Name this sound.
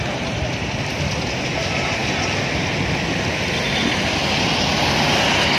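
bus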